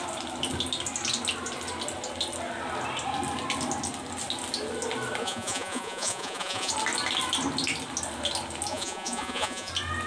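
Hot refined oil sizzling and crackling in a steel kadai as gram-flour fritters of drumstick flowers deep-fry, with a fresh ball of batter lowered into the oil near the end.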